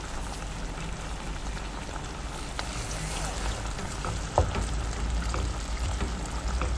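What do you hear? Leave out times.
Canned fish in tomato sauce emptied from the tin into a nonstick frying pan.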